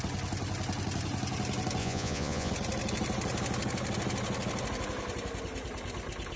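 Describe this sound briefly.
Lanz Bulldog tractor's single-cylinder two-stroke hot-bulb engine firing up and running with a fast, even chugging beat.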